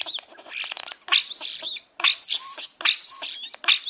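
Domestic chicks peeping: repeated short, high chirps that rise and fall in pitch, coming in several quick clusters.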